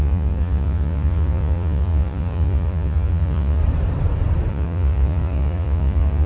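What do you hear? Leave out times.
Steady low rumble of city background noise, like distant traffic, with a few faint clicks.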